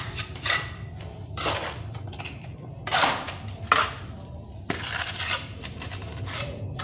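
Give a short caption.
Steel trowel scraping and pressing cement mortar onto a concrete wall in repeated strokes of uneven length, as mortar is laid over steel bars set across a crack.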